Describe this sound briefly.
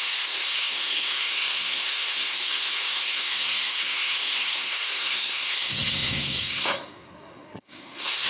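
Pressure cooker whistling: steam hisses steadily out from under the weight valve on the aluminium lid, the release that is counted toward the three whistles that cook the biryani.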